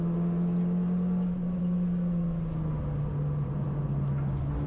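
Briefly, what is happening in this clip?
Mini Cup race car's four-cylinder engine running hard at racing speed, its note climbing slowly along the straights and dipping briefly a few times.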